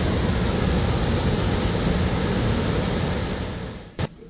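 EH200 electric locomotive and its train passing close by: a loud, steady rumble and rush of wheels on rail that fades out about four seconds in. A short sharp click follows.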